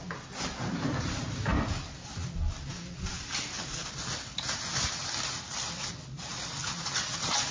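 Soft handling noises: a string of small clicks, crackles and rustles, with a louder knock about one and a half seconds in.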